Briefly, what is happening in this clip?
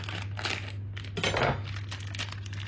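Crinkling and tearing of a spice-mix packet handled by nitrile-gloved hands.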